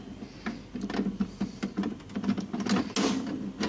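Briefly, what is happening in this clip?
Plastic parts of an opened inkjet printer's paper-pickup roller assembly clicking and knocking under the fingers as the roller is handled, with three sharper clicks.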